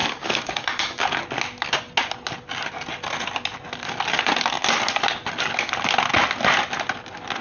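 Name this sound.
plastic wrapping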